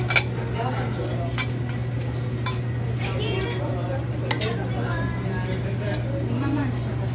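A metal fork and spoon clink against a ceramic plate while eating, with several sharp clinks spaced about a second apart. Under them run a steady low hum and background voices.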